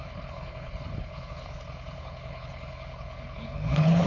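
Truck engine running steadily at idle, then revving hard under load about four seconds in, with a rising whine.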